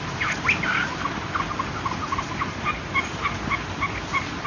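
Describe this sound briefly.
Caged Chinese hwamei (Garrulax canorus) singing in long, loud phrases of rapid repeated notes with quieter pauses between them. The owner describes its voice as slightly hoarse.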